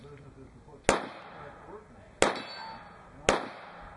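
Three pistol shots fired at a steady, unhurried pace, a little over a second apart, each a sharp crack with a short echo.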